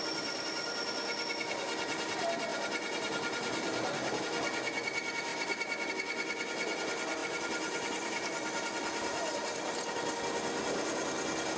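A machine tool's cutter cutting a brass disc under flood coolant: a steady, fast-repeating mechanical cutting noise with several steady whining tones from the machine.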